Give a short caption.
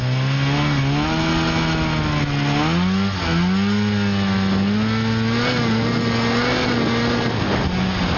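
Snowmobile engine heard from the rider's seat, revving up and easing off again several times as it is ridden through snow.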